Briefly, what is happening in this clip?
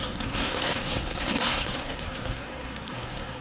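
Plastic courier mailer bag crinkling and crackling as it is handled and pulled open, with irregular sharp crackles.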